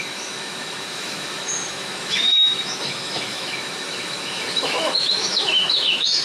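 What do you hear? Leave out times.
Birds calling: short chirps scattered through.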